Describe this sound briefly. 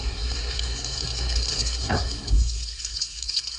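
Water rushing into a washing machine's drum as it fills, heard from inside the drum among the clothes, with a deep rumble under the rush.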